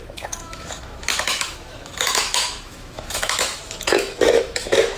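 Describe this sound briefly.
Hard clear ice sticks being bitten and crunched in the mouth.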